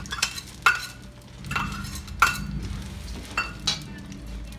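A flat steel spatula stirring and scraping a thick roasted-flour mixture in a steel kadai, with several sharp metal clinks against the pan.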